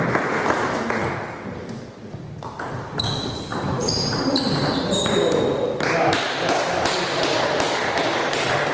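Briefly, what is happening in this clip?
Table tennis played in a sports hall: the ball clicking off bats and table in rallies, with indistinct voices in the background.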